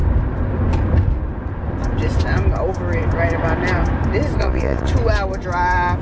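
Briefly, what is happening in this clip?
Car cabin road noise from driving, a steady low rumble, with scattered light clicks.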